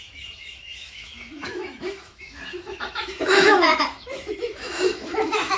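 People laughing. It begins about one and a half seconds in and is loudest about three and a half seconds in and again near the end.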